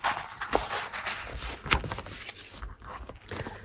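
Scattered soft rustles, scrapes and light taps of a Hobonichi A6 journal being closed and handled in its fabric cover and clear plastic outer cover.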